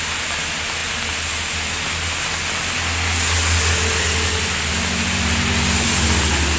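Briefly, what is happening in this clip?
Steady rain falling on wet pavement and foliage, mixed with the hiss of traffic on a wet road.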